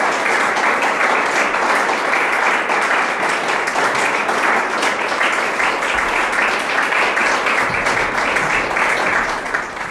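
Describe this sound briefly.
Audience applauding.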